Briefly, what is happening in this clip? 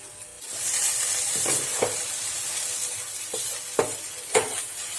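Chicken pieces frying in a nonstick pan and stirred with a wooden spatula: irregular scrapes and knocks of the spatula against the pan over a steady sizzle.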